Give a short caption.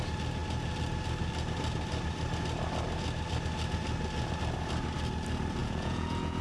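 Motor glider's piston engine and propeller running at low power during taxi, heard inside the cockpit as a steady low rumble. Its pitch shifts smoothly a few times.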